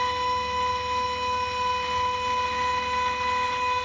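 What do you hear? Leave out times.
High-speed vertical spindle of a Ringmaker 3-axis CNC jewelry milling machine whining steadily at one high pitch as its cutter mills the side of a metal ring blank.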